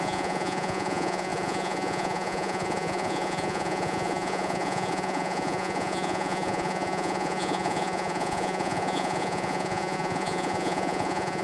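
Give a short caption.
Super 8 film projector running: a steady mechanical whir and hum with faint regular ticking from the film transport.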